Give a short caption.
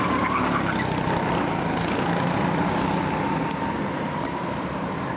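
Go-kart engines running as karts lap the circuit.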